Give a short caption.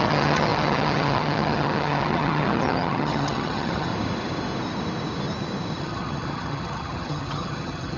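Boeing 737 jet engines running at low taxi power close by.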